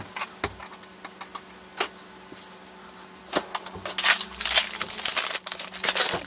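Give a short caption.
Plastic food packets crinkling and rustling, with light clicks and knocks, as ingredients are spooned into a blender cup of ice.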